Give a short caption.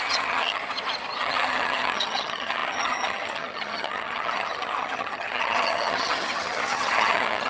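A dense chorus of wetland animals calling from the reedbed, many calls overlapping.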